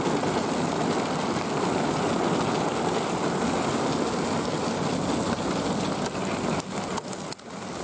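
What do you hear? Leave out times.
Hail pelting down onto and around a vehicle in a dense, loud, steady patter.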